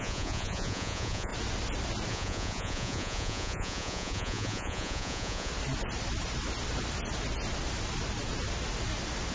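Steady hiss of static-like noise, spread evenly from low to high pitch, with no distinct sound standing out from it.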